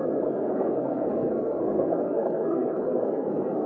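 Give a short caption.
Steady muffled underwater water noise, a low, even rushing sound.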